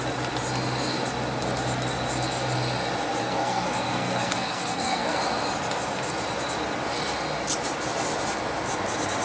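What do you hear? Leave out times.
Red coloured pencil scratching across drawing paper in shading strokes.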